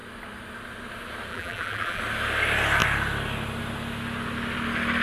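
Motor scooters passing close by on a concrete road: their small engines' hum and tyre noise swell to one peak about three seconds in and build to a second pass near the end.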